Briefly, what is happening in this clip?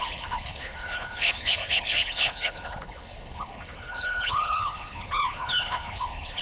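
Bushveld birds singing.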